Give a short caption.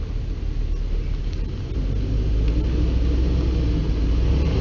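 Pickup truck towing a fifth-wheel camper trailer drives slowly up to the microphone. Its engine rumble and tyre noise grow steadily louder as it approaches.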